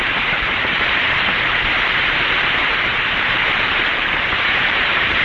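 Steady radio static hiss on the 1962 Mercury Friendship 7 capsule voice channel, with no voice on the line. It is a dense, even hiss limited to the narrow band of the radio link.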